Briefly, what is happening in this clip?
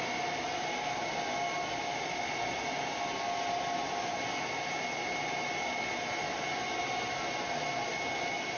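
Handheld hair dryer running steadily, a constant rush of air with a steady whine over it.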